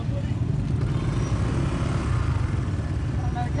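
Outdoor street-market noise: a steady low rumble with a faint hubbub, and a man's voice briefly near the end.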